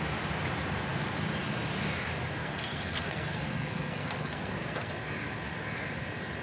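Steady street background noise with a few light, sharp clicks, about two and a half and three and a half seconds in and again near the end, as crisp hollow puris are cracked open by hand and set into a foil tray.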